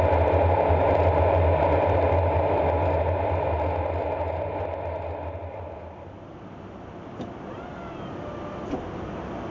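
Steady, loud in-flight drone of engines and rushing air inside an aerial refuelling tanker's boom compartment. It fades to a quieter, lower hum about six seconds in, with two faint clicks near the end.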